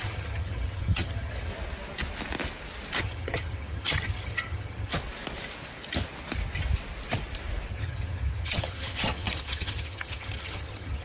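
Steel shovel blade jabbing and cutting into grassy soil while a planting hole is dug: a dozen or so sharp strikes at an uneven pace, with scraping between them.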